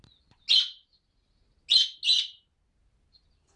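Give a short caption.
Budgerigars chirping in a cage: softer scattered chirps.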